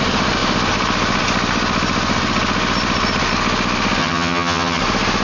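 Motorcycle engine running steadily at low revs, an even, fast low pulse.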